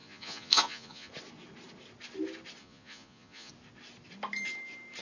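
Trading cards handled and fanned out between the hands: soft rustling with a few sharp card flicks, the loudest about three-quarters of a second in. A faint steady high tone comes in near the end.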